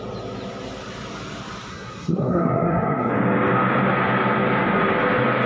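Monel Chinese gong struck with a soft cord-wrapped mallet: a ring fades for about three seconds, then a fresh, louder stroke sets it ringing again, the ring swelling for about a second and then holding steady.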